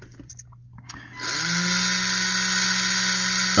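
Small electric ballast pump motor in an RC submarine's watertight cylinder starting up about one and a half seconds in, rising briefly in pitch as it spins up, then running steadily. The battery and link monitor has gone into failsafe mode and is running the pump to blow ballast.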